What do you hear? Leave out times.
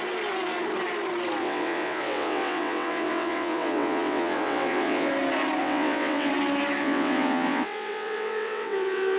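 Racing sport motorcycles at full throttle, engine pitch climbing and dropping with the gear changes.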